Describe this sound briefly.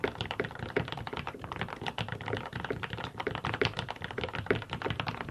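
Mechanical keyboard being typed on continuously and quickly: a dense stream of keystrokes with a low, muted tone and little high click.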